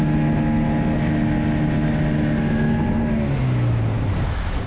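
Speedboat engine running at a steady pitch, then throttled back about three and a half seconds in, its pitch dropping and the engine sound fading out under wind and water noise as the boat slows.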